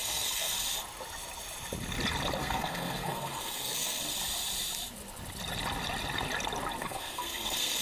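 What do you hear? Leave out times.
Scuba diver breathing through a regulator underwater.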